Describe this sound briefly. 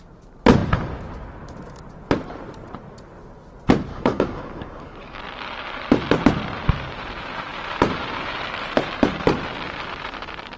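Aerial fireworks shells bursting in a steady series of sharp bangs, each trailing off in an echo.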